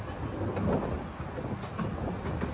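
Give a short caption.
12-inch-gauge miniature railway train running along the track, heard from an open carriage.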